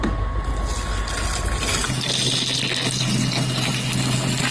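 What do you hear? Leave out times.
Water poured in a stream into a stainless steel pot over dried noodle nests, filling it to boil the noodles.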